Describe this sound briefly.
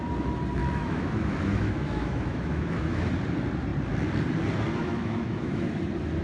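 Several motocross bikes racing around an indoor arenacross track, their engines revving and running together in a steady mix of engine noise that fills the hall.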